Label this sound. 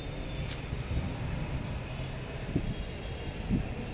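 birds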